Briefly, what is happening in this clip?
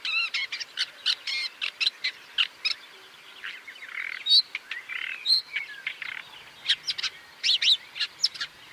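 Woodchat shrike singing: a long, unbroken run of rapid short chirps and varied notes.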